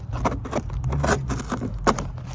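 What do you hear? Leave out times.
Handling a large taped cardboard box on a car's hood: a run of short scrapes, taps and crinkles.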